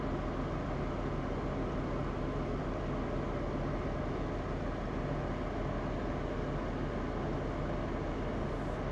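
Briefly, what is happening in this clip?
Two bathroom fan heaters running together, a steady rushing blow with a constant low hum, mixed with the sound of rain.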